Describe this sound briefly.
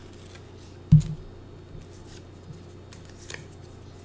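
Hands handling a small potted plant in a plastic nursery pot and pulling out its plastic name tag: a few soft clicks and rustles.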